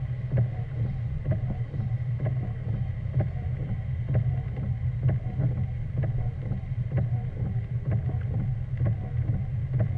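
Steady low rumble of a car's engine and tyres on a wet road, heard from inside the cabin, with many light, irregular ticks of raindrops striking the windshield.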